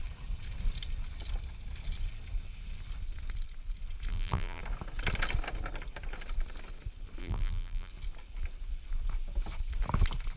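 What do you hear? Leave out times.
Mountain bike riding down a dirt and gravel trail, heard through a handlebar-mounted camera: a steady rumble of tyres over the ground, bike rattle and wind on the microphone.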